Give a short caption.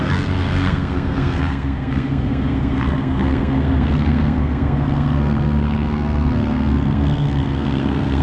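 Engines of Polaris RZR side-by-side UTVs idling at a steady pitch, with no revving.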